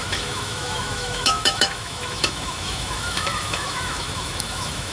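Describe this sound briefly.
Meat curry frying in an aluminium karahi, sizzling steadily while a metal spatula scrapes and knocks against the pan as it is stirred.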